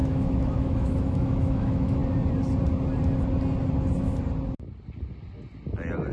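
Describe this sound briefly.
Truck cab noise while driving.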